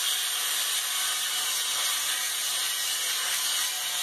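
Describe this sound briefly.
A few light knocks and handling sounds.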